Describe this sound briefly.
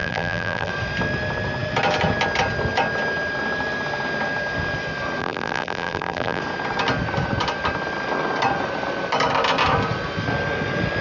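A vehicle running with a steady high whine and frequent rattles and knocks.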